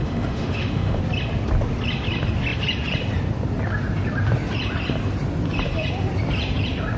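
Forest birds calling: short chirping phrases that come again and again, some high and some lower, over a steady high-pitched hiss that pulses at times.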